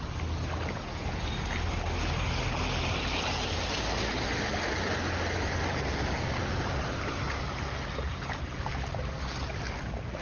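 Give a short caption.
Floodwater sloshing and splashing along a waterlogged street, over a low steady rumble.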